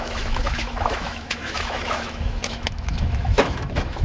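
Knocks, rattles and a few sharp clanks of gear being handled on a jon boat's deck, over a low rumble of wind on the microphone.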